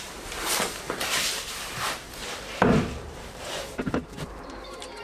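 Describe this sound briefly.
Handling noises from bodywork on a car.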